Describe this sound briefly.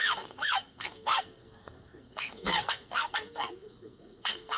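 Squeaker inside a plush toy squeaking as an Alaskan malamute chews it: quick runs of short squeaks, each falling in pitch.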